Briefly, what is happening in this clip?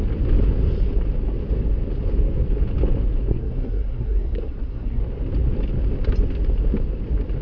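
Cabin noise of a 4x4 driving a rocky dirt trail: a steady low rumble of engine and tyres on loose rock, with scattered knocks and rattles as it jolts over stones.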